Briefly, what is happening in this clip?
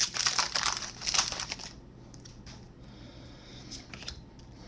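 Foil wrapper of a trading-card pack crinkling and tearing as it is opened by hand.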